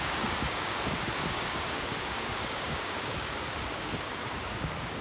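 Steady wash of small waves breaking and running up a sandy shore, with wind buffeting the microphone.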